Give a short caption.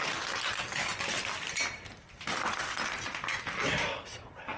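Footsteps crunching and scraping over broken plaster and rubble on a concrete floor, with small clinks of loose debris, in two long stretches.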